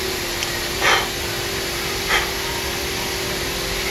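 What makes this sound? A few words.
breathing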